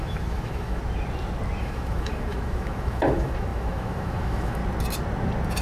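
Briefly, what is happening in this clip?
Knife and carving fork working through a roast chicken on a wooden cutting board.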